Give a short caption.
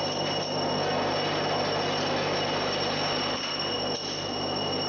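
Industrial vibratory tube feeder running: metal tubes shaken along the vibrating trays in a dense, steady metallic clatter, over a machine hum and a steady high whine.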